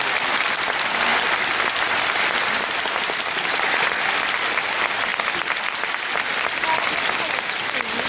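Large audience applauding: many hands clapping together in a dense, steady wash.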